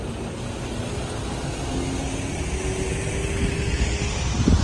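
Jet ski engine running on the river, a steady drone whose pitch rises a little, over low wind rumble on the microphone with a gust near the end.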